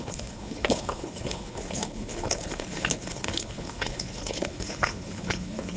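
Close-up chewing of a bite of toasted club sandwich, with many small, irregular crunches of the toasted bread.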